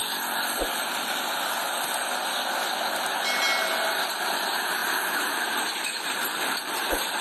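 Mitsubishi Fuso truck driving along a road: a steady rush of engine and tyre noise, with a short low thump about half a second in and another near the end.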